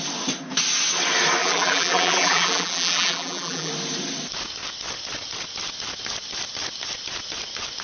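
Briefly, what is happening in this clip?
Plasma torch on a CNC plasma table cutting 1/8-inch hot-rolled steel plate.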